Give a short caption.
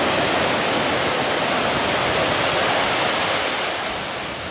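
Ocean surf washing and breaking, rising and falling in long swells.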